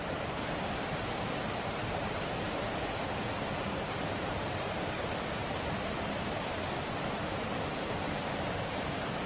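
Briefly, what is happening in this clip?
Mountain stream rushing over rocks in a small waterfall: a steady, even rush of water.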